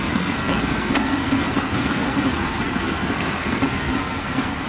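VIA Rail passenger cars rolling past on the rails: a steady rumble of wheels on track as the tail of the train goes by.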